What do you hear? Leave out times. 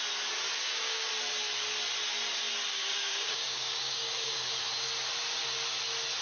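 Angle grinder running with its disc against stainless steel railing pipe: a continuous loud grinding whine that wavers slightly in pitch.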